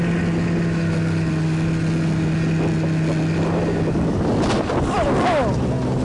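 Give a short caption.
Snowmobile engine pulling a towed sled, running at a steady pitch.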